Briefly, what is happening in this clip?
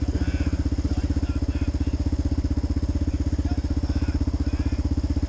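Motorcycle engine idling steadily at a standstill, a constant low running sound close to the microphone.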